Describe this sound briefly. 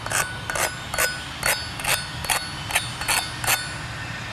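Chipping hammer knocking the slag off a freshly run stick-weld cap on steel plate.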